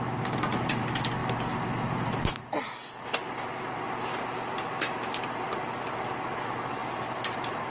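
Scissors snipping plastic parts off a model-kit sprue: scattered light clicks and one much louder sharp snap about two seconds in.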